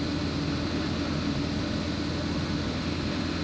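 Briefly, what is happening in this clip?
Steady engine hum and tyre noise from inside a vehicle driving along a smooth, freshly asphalted road, with three sharp knocks spread through it.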